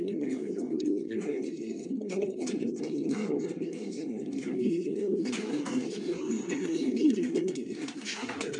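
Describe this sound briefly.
A flock of domestic pigeons cooing together, a dense, continuous low murmur of overlapping coos.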